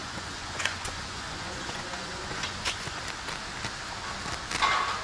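Utility knife with a new blade slicing through the backing of artificial turf in a few short scratchy strokes, the loudest near the end, over steady low background noise.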